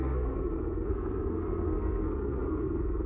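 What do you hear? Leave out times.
Off-road motorcycle engine running continuously under race riding.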